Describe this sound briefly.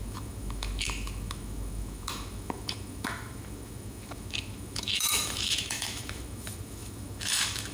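Small plastic owl-shaped containers being opened and shaken out over a glass dish, tipping out pom-poms and tiny beads: a string of sharp plastic clicks and taps.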